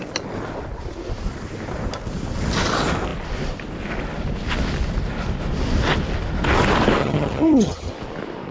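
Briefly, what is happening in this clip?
Skis sliding and turning through snow, a hiss that swells and fades with each turn, with wind rumbling on the microphone.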